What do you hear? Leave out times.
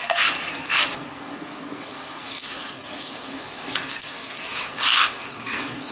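English bulldog making many short sounds in irregular bursts as it chases and snaps at soap bubbles.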